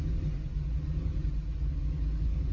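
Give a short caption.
1968 Camaro engine heard from inside the cabin, running at a steady low drone while cruising.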